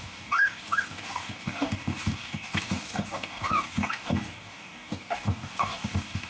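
Puppy giving a few short, high whimpers and squeaks while being handled, over soft knocks and rustling.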